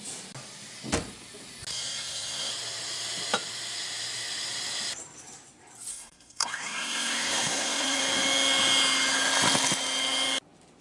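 Electric hand mixer beating pancake batter. The motor spins up with a rising whine about six and a half seconds in, runs steadily for about four seconds, then cuts off suddenly. Before it come a couple of knocks and a few seconds of steady whooshing noise.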